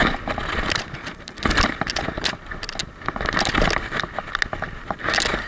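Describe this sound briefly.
Mountain bike descending a rough dirt and gravel trail: tyres running over the loose surface while the bike clatters and rattles irregularly over bumps.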